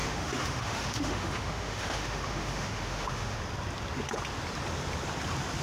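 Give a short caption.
Sea water washing against a rocky shore: a steady rushing noise with occasional sharp clicks, with a low rumble under it in the first part.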